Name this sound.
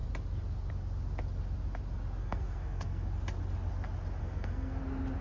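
footsteps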